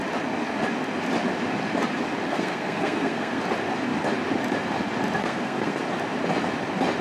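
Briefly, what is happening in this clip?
Passenger train running on a heritage line, heard from an open window of a Mk2 coach. Steady rolling wheel and wind noise, with irregular sharp clicks as the wheels cross rail joints.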